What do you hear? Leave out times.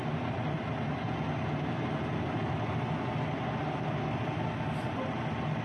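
Semi truck's diesel engine running steadily at low revs while the rig reverses slowly.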